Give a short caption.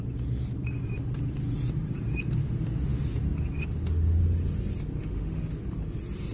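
Clicks, taps and rustles from a foot pump being handled, its hose and gauge moved about, over a steady low rumble.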